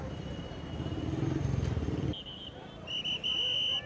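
Busy street noise of passing traffic and crowd voices. In the last second and a half a shrill whistle is blown in a few short blasts and then one longer blast.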